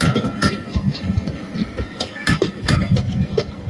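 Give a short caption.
Passenger coaches rolling past close by: wheels clicking and knocking on the track over a low rumble.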